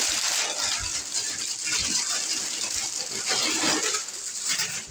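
Clear plastic wrapping crinkling and rustling loudly as it is pulled off a new plastic baby walker, easing off near the end.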